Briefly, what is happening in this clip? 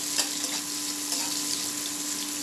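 Sliced onions sizzling in hot oil in a steel karahi, stirred with a metal spatula that now and then ticks and scrapes against the pan.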